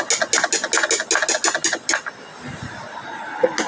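6T40 automatic transmission shift solenoid clicking rapidly and evenly on a bench test, about six or seven clicks a second: the solenoid is actuating as it should. The clicking stops about two seconds in and starts again near the end.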